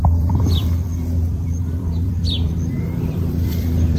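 A steady low mechanical drone, like an engine or motor running, holds through, with a few short bird chirps over it.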